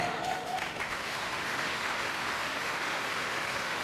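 Theatre audience applauding steadily. A faint held tone fades out about a second in.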